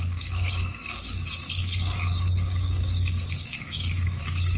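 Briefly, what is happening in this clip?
Airbrush spraying aluminum paint: a steady hiss of air through the nozzle, with a low hum underneath.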